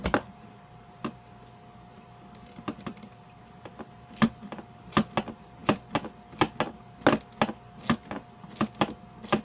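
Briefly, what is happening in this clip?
Metal wrench clicking and clinking against a bolt in quick, irregular runs as a bolt is tightened into a plastic wagon tub, with one louder knock late on, over a faint steady hum.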